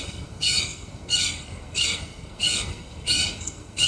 Sound effects > Animals
Birds of Prey - Red-shouldered Hawk
Recorded with an LG Stylus 2022, this red-shouldered hawk calls in flight.